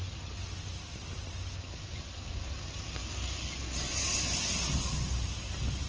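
Low, steady rumble of road traffic, with a brief hiss about four seconds in.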